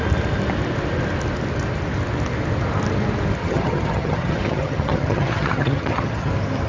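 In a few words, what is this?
ambience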